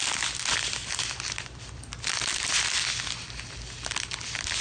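Clear plastic packaging crinkling as a diamond-painting kit's bagged strips of drill packets are picked up and handled, in three bouts of crackling.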